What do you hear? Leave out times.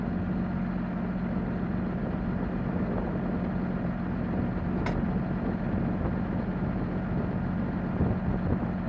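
John Deere 7230R tractor's six-cylinder diesel engine running steadily at idle, with two sharp clicks.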